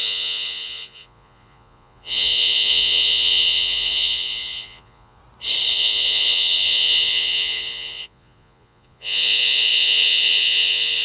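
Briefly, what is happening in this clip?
A woman shushing in long, repeated 'shhhh' hisses, the soothing shush used to settle a baby to sleep.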